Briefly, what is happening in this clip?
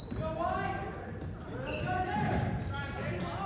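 Basketball bouncing on a hardwood gym floor, with short high sneaker squeaks and players' shouts echoing in the gym.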